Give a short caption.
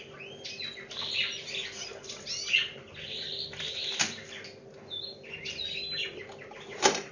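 Many small birds chirping and twittering busily and without pause, over a steady low hum.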